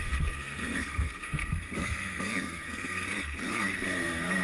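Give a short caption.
Motocross bike engine under hard riding, its pitch rising and falling again and again as the throttle opens and closes, with low thumps from the bumpy track.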